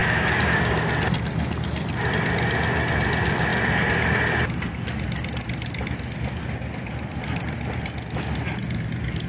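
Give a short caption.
Steady low drone of a ship's engine.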